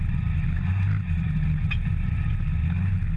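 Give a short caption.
CFMOTO ZForce 550 side-by-side on the move, its single-cylinder engine running with a low drone that rises and falls as the throttle changes.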